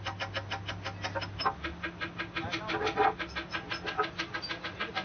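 Rapid, even hammer taps on a cast iron tractor transmission housing, about six a second.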